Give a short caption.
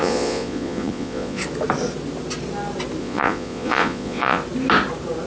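Kitchen knife cutting cantaloupe into cubes, the blade tapping on a wooden cutting board: a few scattered taps.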